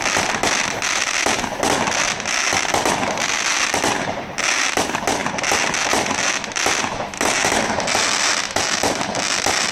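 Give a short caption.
Fireworks going off in a rapid, dense run of bangs and crackles from aerial bursts.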